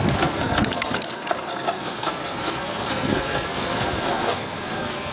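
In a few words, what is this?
wind noise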